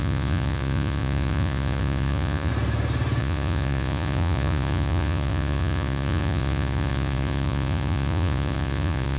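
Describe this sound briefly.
Quad bike (ATV) engine running as it is ridden at low speed.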